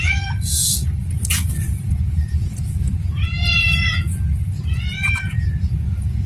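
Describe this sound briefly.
Young kittens mewing: four short, high-pitched mews, one of them sliding upward in pitch.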